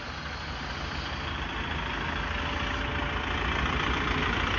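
Kubota tractor's diesel engine running, with a low rough pulse, growing steadily louder.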